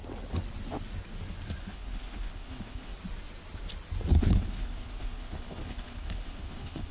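Low rumbling and thumping of wind and handling noise on the camera microphone, with a few faint clicks and one louder low burst about four seconds in.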